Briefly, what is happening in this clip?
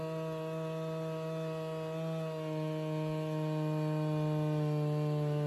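Husqvarna 395XP two-stroke chainsaw on a Granberg Alaskan mill, running at high revs while ripping lengthwise through a fir log.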